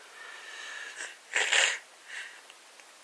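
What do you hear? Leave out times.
A person breathing and sniffing close to the microphone in short hissy bursts.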